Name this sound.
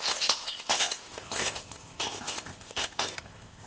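clatter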